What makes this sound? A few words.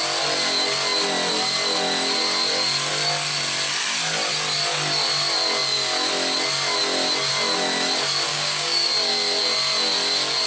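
sander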